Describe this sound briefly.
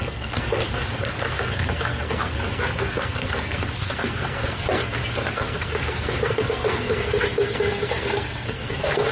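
Salt water sloshing and splashing in a plastic pitcher as a hand stirs it round and round to dissolve the salt, with many small irregular splashes.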